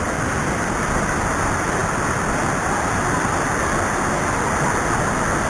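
Mountain waterfall about 20 m high: a steady, loud rush of falling water.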